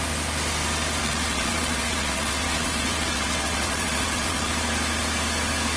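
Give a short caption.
Ingersoll-Rand T3W drill rig's diesel deck engine running steadily at an even speed, with no change in pitch or level.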